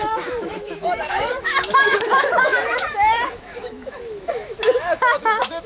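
Several people chattering at once, some voices high-pitched, with a few sharp clicks about halfway and near the end.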